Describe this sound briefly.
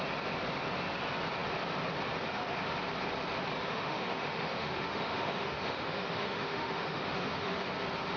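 Perfect 1000 high-production textile carding machine running: a steady, even mechanical whir and rushing hiss with a few faint steady hum tones, unchanging throughout.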